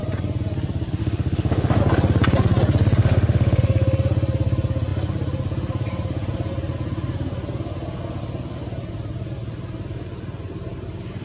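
A small engine running with a steady low throb, swelling about a second in and then slowly fading.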